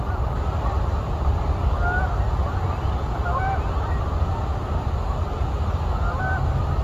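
Distant geese honking a few times, short separate calls over a low steady rumble.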